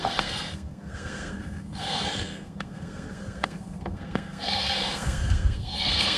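A man breathing hard in several short puffs, each about half a second long, close to the microphone, from the exertion of fighting a hooked fish. A few faint clicks come between the breaths.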